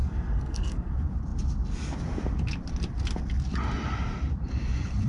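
Engine oil draining out of a Toyota 4Runner's oil filter housing through the inserted drain fitting: a faint trickle with scattered light clicks, and one sharper click near the end.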